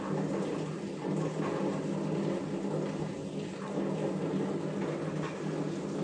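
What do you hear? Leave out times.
A steady low hum, with a few faint clicks from the plastic frame and parts of a phone being handled and fitted together.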